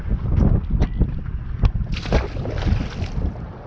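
Wind buffeting the microphone on open water, a loud irregular rumble with a few scattered clicks and a brief rush of hiss about two seconds in.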